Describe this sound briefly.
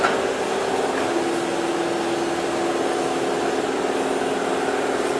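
Sotetsu 7000 series electric train pulling away from a station, heard from inside the motor car: the Hitachi GTO-VVVF inverter and traction motors give several steady tones that shift in pitch in steps.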